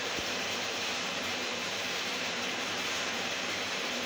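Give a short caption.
Steady, unchanging rushing noise with a faint low hum underneath.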